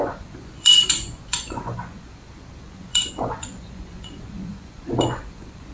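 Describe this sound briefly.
Drinking through a straw from a glass cup.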